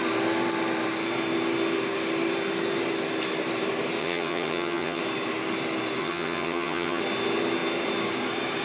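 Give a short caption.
Carpet Pro commercial upright vacuum running as it is pushed over carpet: a steady motor whine over the rush of air, with a few brief ticks.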